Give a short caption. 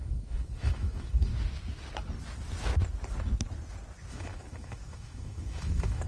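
Footsteps and rustling through overgrown grass and weeds, over a steady low rumble, with a few sharp knocks along the way.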